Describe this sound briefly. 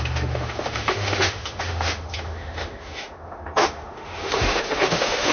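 Crinkling and rustling of plastic tarp and tape being handled.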